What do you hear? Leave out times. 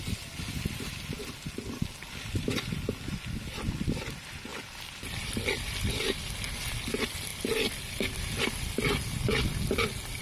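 Minced garlic and chopped chili sizzling in hot oil in a wok, stirred with a metal ladle that scrapes and knocks against the pan.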